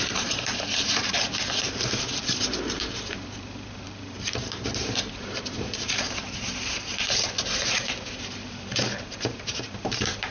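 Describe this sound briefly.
A sheet of origami paper being folded and creased by hand against a wooden tabletop. Crisp rustling and crinkling come with sharp little snaps and scrapes as folds are pressed down, in irregular bursts.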